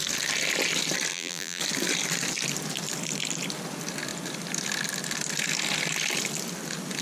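Water pouring in a thin stream from a plastic watering can, splashing onto peat seedling pots and wet soil. The flow eases off about halfway through and then picks up again.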